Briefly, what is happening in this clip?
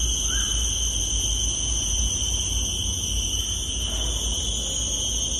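Tropical forest ambience.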